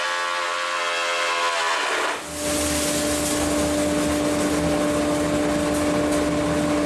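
Benchtop thickness planer running as a rough-sawn oak board feeds through it: a motor whine for about three seconds, then after a brief dip a louder, steady hum with a rushing noise.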